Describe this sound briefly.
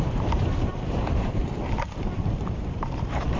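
Rushing wind buffeting a helmet-mounted camera's microphone as a mountain bike descends at speed, with tyres on dirt and rock and occasional brief knocks and rattles from the bike over rough ground.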